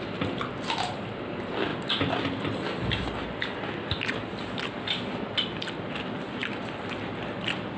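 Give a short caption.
A person eating rice, dal and potato-paneer curry by hand: fingers mixing and squishing the food on the plate, and chewing, with irregular small clicks and smacks.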